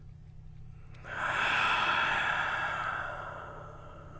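A long, breathy drawn-in breath, like someone sucking something in, starting just over a second in and fading away over about three seconds, with a faint click just before it.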